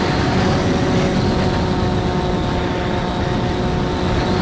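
Onboard sound of an FPV HammerHead flying wing in flight: a steady whine from its electric motor and propeller, the pitch holding level, under a heavy rumble of wind on the onboard microphone.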